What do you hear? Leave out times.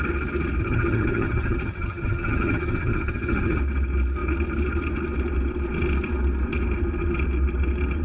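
Polaris RZR 800 side-by-side's twin-cylinder engine running steadily under way, with a steady drivetrain whine over a heavy low rumble.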